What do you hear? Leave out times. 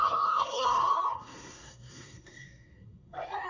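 A young person screaming.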